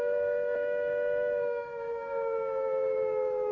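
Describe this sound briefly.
British civil defence attack-warning siren wailing with a rising and falling pitch.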